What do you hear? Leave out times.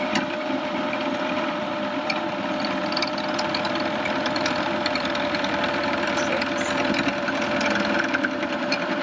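Robo R1+ 3D printer at work printing in red ABS: the stepper motors whir as the print head travels, over a steady whine.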